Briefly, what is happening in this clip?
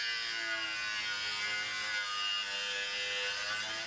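Angle grinder with a metal cutoff wheel cutting through steel unistrut channel: a loud, high, gritty screech whose motor pitch sags as the wheel bites and recovers.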